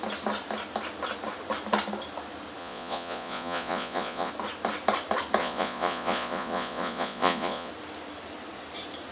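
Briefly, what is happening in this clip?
A spoon beating thick ground moong dal batter in a glass bowl, whipping it to lighten it: quick rhythmic strokes in spells, broken by short pauses.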